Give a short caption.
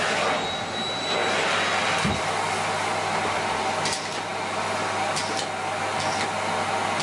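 Miele Complete C3 canister vacuum cleaner running steadily while it sucks up biscuit crumbs from carpet.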